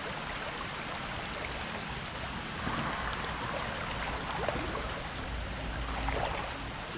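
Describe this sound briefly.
Shallow creek water running steadily over a riffle.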